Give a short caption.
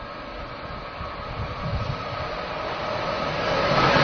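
GWR Class 800 IET high-speed train approaching and passing close by at speed.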